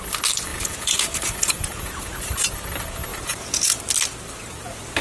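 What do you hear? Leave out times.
Light clicks and knocks.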